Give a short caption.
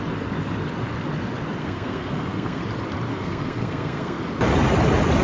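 River rapids rushing, a steady even noise of moving water.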